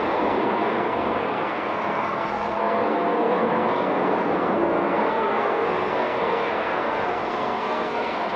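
Stock cars racing around an asphalt oval, a pack of engines running hard at speed. Several engine notes overlap, their pitch rising and falling as cars pass.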